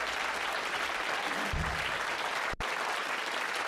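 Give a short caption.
Concert audience applauding, a dense, even patter of many hands clapping.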